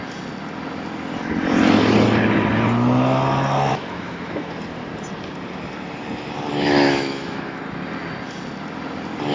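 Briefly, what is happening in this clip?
Motorbike engine on the road.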